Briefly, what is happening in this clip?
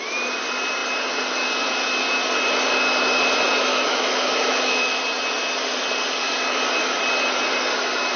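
KIMO 20V cordless handheld blower running, a steady whine over airy noise.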